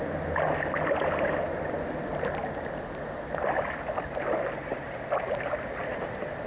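A hooked pike splashing and thrashing at the water surface as it fights on the line, in several short bursts of splashing.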